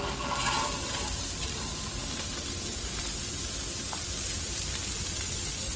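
Pork belly sizzling as it cooks, a steady frying hiss.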